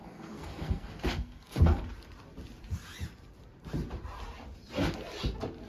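A few irregular dull thumps and knocks over a low rumble, the loudest about two seconds in.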